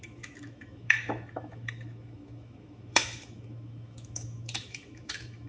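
Eggshells cracking and being pulled apart by hand over a blender jar: scattered small clicks and crackles, with two sharper cracks about a second in and about three seconds in.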